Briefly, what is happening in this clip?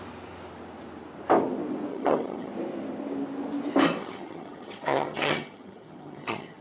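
Pool balls clacking: a series of sharp knocks, several in quick pairs.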